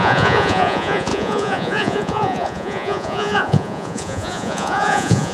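Indistinct voices of players and spectators calling and talking around a football pitch, several at once and with no clear words.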